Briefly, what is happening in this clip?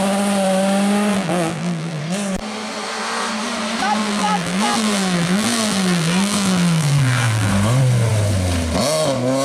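Small rally cars' petrol engines, among them a Citroën C2 and a Fiat Panda, revving hard and dropping back as they change gear, brake and accelerate through the bends of a tarmac stage. The engine pitch rises and falls over and over.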